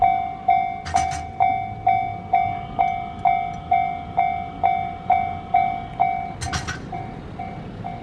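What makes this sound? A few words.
level crossing bell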